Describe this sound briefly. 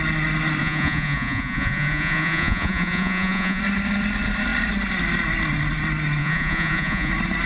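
Rotax Max 125 cc single-cylinder two-stroke kart engine heard onboard, its pitch climbing as it accelerates and dropping as it comes off the throttle, over and over through a lap.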